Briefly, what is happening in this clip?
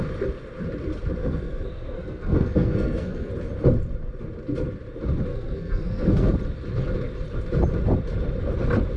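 Gusty wind buffeting the microphone as a low, uneven rumble, with choppy water slapping against the hull of a small boat in short irregular knocks.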